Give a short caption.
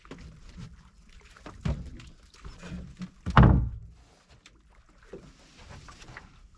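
Irregular knocks and thumps in a small open fishing boat.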